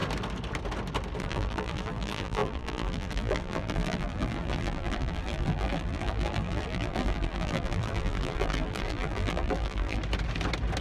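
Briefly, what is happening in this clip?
Hail and rain pelting a car's roof and windshield, heard from inside the cabin: a dense, steady clatter of countless sharp ticks over the low rumble of the moving car.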